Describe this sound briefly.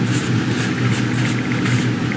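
Paintbrush scrubbing and dabbing fairly dry paint onto a rough modeling-paste textured panel: a soft, irregular scratchy brushing in short repeated strokes, over a low steady hum.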